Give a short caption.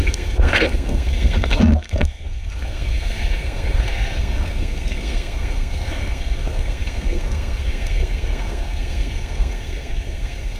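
Water noise heard through a camera underwater in a swimming pool: a constant deep rumble as the camera moves through the water.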